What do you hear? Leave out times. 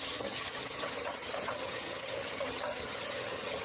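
Chopped onions and green chillies sizzling in hot oil in a non-stick frying pan, stirred with a wooden spatula. A few light ticks and taps stand out from the steady sizzle.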